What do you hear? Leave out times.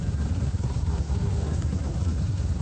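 GM LS3 6.2-litre V8 cold start.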